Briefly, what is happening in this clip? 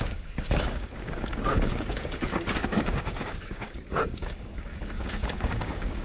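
Canyon Torque mountain bike riding fast down a rough dirt trail: tyres rumbling and crunching over dirt, roots and stones, with frequent sharp knocks and rattles from the frame, chain and suspension.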